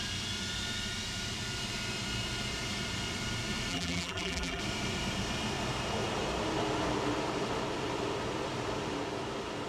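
A single Avro Vulcan B.2 Rolls-Royce Olympus turbojet at full throttle, heard from inside the cockpit: a steady jet roar with several high whining tones over it, the Vulcan's full-throttle howl. It eases off over the last couple of seconds.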